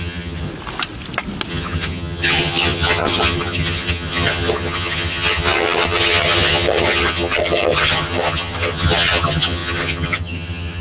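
Wet squelching and sloshing of hands mixing raw chicken legs in a thick egg-and-spice marinade in a metal basin, with irregular sharp clicks; the mixing eases off near the end.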